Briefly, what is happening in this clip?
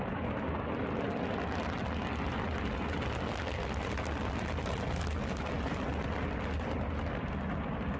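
Loud, continuous roar of a huge explosion and fireball.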